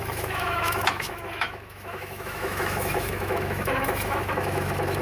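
Terex TC25 mini excavator's diesel engine running steadily, getting a little louder about halfway through as the track drive is worked to pull the new rubber track onto the sprocket. There are two sharp metallic knocks about a second in.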